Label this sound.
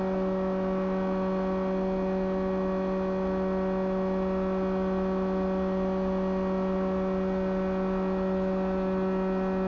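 hum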